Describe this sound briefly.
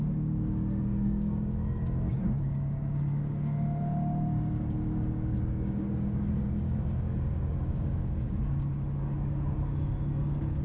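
Subaru rally car's flat-four engine at full throttle, heard from inside the cabin, revving up through the gears and dropping in pitch at each shift, again and again. There are a few sharp clicks along the way.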